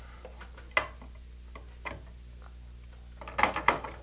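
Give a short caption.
Small clicks and knocks of a circuit board and plastic standoffs being pushed and fitted into a metal alarm-panel cabinet.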